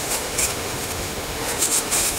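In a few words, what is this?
soil scraping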